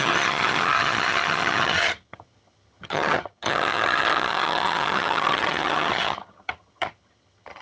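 Cordless DeWalt XR jigsaw cutting notches into a plastic toilet seat: two runs of about three seconds each, with a short burst between them, and a few light clicks after. Near the end a motor starts up and holds a steady whine.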